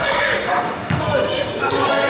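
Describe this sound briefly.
Basketball game in a large gym: a ball dribbling on the hardwood court with sneakers squeaking, under steady shouting from players and spectators that echoes around the hall.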